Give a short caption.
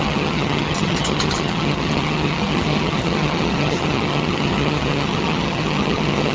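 Steady rumble of an Airbus A320's jet engines and airframe heard from inside the passenger cabin as the aircraft rolls on the ground.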